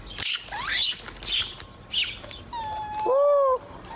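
A macaque calling: one short, clear call that rises and falls in pitch, the loudest sound, about three seconds in. Several brief rustling or scuffling noises come before it.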